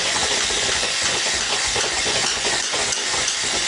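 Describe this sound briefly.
Electric hand mixer with twin beaters running steadily in a bowl, whisking eggs and sugar until pale and fluffy.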